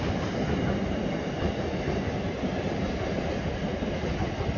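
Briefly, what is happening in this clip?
Container freight train wagons rolling past close by: a loud, steady rumble of steel wheels on the rails.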